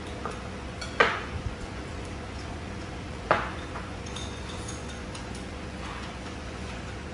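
A few sharp clicks and clinks of chopsticks and spoons against porcelain bowls and glasses, the loudest just before a second in and another about three seconds in, over a steady faint hum.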